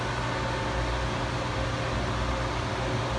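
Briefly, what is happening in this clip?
Steady machinery hum with a constant hiss, a low electrical drone and a few thin steady tones running unchanged, with a few faint ticks.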